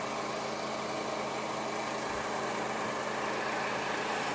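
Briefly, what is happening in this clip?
Hose-fed airbrush spraying red paint in a steady hiss over the constant hum of the small air compressor that feeds it.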